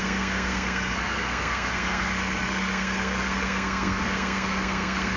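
Fire engine's engine running steadily with a constant low hum, over a steady hiss.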